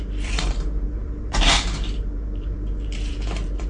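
Lead shot rattling in a tin as it is scooped and levelled with a small measure: a few short rattles, the loudest about one and a half seconds in, then a scatter of light clicks around three seconds.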